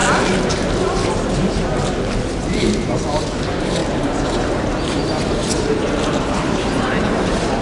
Humboldt-Forum, Schloßplatz, Berlin, Deutschland - room ambience, broom ballet rehearsing
members of the Besenballett (broom ballet), a sound performance project by artist katrinem, rehearsing in the hallway, entrance ambience before opening
(Sony PCM D50, Primo EM272)